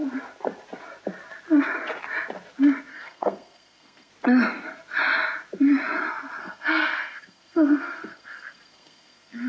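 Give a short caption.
A woman gasping and wheezing for breath in short, strained, voiced gasps one after another, as if choking.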